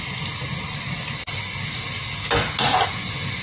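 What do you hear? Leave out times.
Kimchi frying in a pan.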